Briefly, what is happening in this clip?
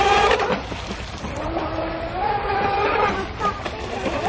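Motor of a radio-controlled toy speedboat whining as it runs across the water, its pitch rising and falling with the throttle.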